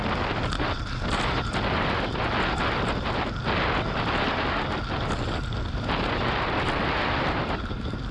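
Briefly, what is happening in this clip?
Heavy wind noise on the microphone of a road bike racing at around 25 mph, a steady loud rush with frequent sharp knocks.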